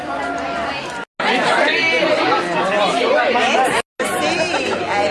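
Chatter of a crowd of people talking at once in a hall, with several overlapping voices. The sound drops out completely twice, briefly, about a third and three quarters of the way through.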